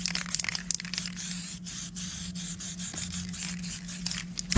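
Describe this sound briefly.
Aerosol spray paint can hissing in many rapid short bursts with brief gaps, as paint is sprayed over the artwork.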